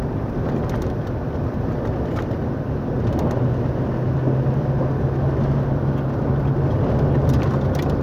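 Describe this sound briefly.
Engine of an underground mine vehicle running as it drives through a rock tunnel: a steady low drone with rattling and occasional sharp knocks.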